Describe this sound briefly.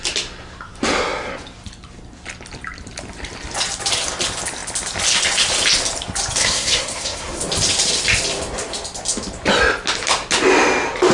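Water splashing and dripping in several bursts as bottled water spills down a man's sweatshirt and sweatpants, mixed with breathing.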